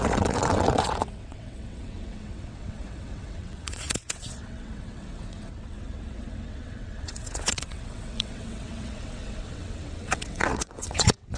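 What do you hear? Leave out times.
A car tyre rolling over and crushing small objects one after another: a pink rubber pig toy, plastic paint tubes and plastic slime tubs. The result is a run of separate crunching, crackling bursts.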